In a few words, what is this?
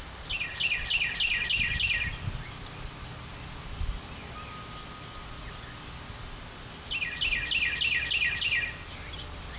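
songbird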